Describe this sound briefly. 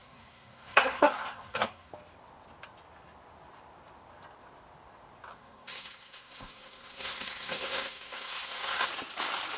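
Oiled pumpkin wedges sizzling in a hot pan on a wood-burning camp stove.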